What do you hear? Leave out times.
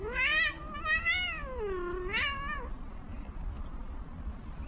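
Domestic cat yowling while held on its back with a hand on its belly: three drawn-out calls with a wavering pitch, the last one shorter. A steady low hum runs underneath.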